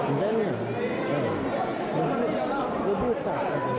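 Indistinct chatter of several voices talking at once in an indoor sports hall.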